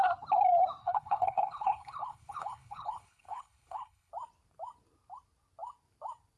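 White-breasted waterhen calling: a loud, jumbled run of 'wak' notes that settles into a steady series of short single notes, about two to three a second, slowing and getting quieter toward the end.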